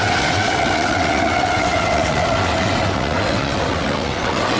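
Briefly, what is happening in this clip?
CSX diesel-hauled double-stack container freight train.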